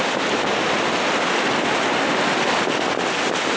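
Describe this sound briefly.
Rough sea surf washing over and splashing against the sides of a concrete pier, with strong wind buffeting the microphone.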